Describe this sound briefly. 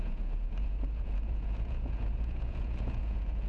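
Heavy rain drumming on a moving car's windscreen and roof, heard from inside the cabin, over the steady low rumble of the car on the road.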